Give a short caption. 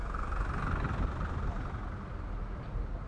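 Car driving slowly through town traffic.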